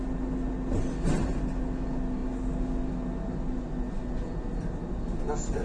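Isuzu Novociti Life city bus heard from inside the cabin while driving: a steady engine drone and road rumble, with a brief rattle about a second in.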